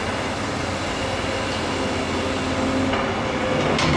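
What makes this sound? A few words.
reversing alarm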